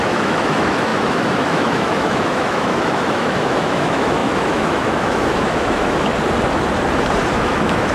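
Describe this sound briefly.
Fast, shallow river water rushing over rocks in a riffle, a steady, even rush close by.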